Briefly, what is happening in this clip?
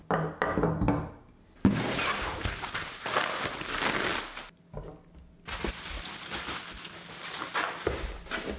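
Packaging being handled on a wooden table: long stretches of crinkling and crackling from bubble wrap and cardboard, with knocks as a box is set down. There are two short quieter pauses.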